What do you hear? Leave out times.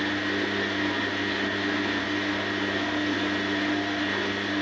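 Samsung front-loading washing machine spinning a wet blanket in its drum. The motor gives a steady hum with a constant whine.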